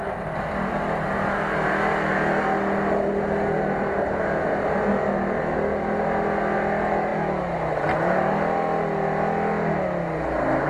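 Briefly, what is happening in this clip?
UAZ-469 off-roader's engine pulling under heavy load as it ploughs through deep mud and water.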